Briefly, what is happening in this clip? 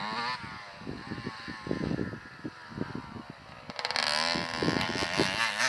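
Motocross bike engine revving in uneven bursts, its pitch wavering up and down.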